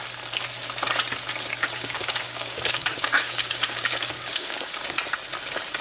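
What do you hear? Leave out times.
Eggs frying in hot fat in a nonstick skillet: a steady crackling sizzle, with the scrape and knock of a slotted spatula working under the eggs to flip them.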